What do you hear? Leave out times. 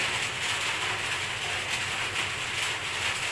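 Steady hiss of water draining from cooked sago pearls through a metal strainer into a stainless-steel sink.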